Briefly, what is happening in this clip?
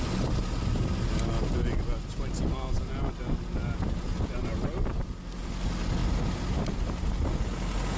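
1924 Bullnose Morris Cowley's four-cylinder side-valve engine and drivetrain running steadily under way in top gear, heard from inside the open-topped car.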